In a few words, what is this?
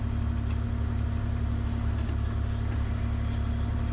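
diesel engine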